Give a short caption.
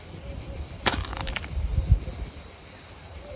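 Insects chirping steadily in an even, high-pitched chorus, with irregular low thumps and bumps underneath.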